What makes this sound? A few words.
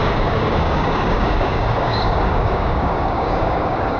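train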